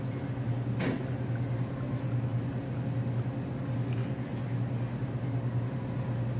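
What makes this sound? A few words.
cocktail shaker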